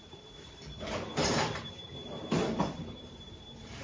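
Kitchen handling noises: an overhead cabinet door being opened and steel utensils being moved, in two scraping bursts about a second and two and a half seconds in.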